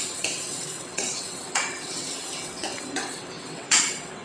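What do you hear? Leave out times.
Steel ladle scraping and clinking against a stainless steel kadhai as onion and garlic paste is stirred while it fries in ghee.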